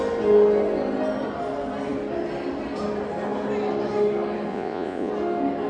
Café Slavia, Old Town, Prague-Prague, Czech Republic - Café Slavia, Prague